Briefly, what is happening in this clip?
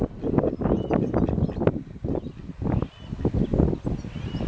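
Male mallard (drake) calling repeatedly with short quacks, over loud, uneven low rumbling noise.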